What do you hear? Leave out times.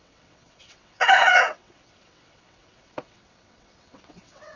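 Chickens clucking now and then.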